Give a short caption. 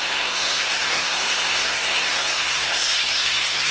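Steady, loud hiss of escaping steam from a Mallet tank steam locomotive standing in steam.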